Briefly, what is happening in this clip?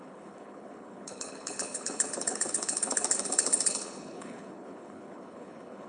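Laboratory glassware clinking.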